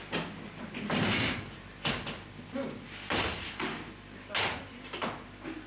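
A series of sharp knocks and thumps, roughly one a second, the loudest about a second in, with voices from the audience in the hall.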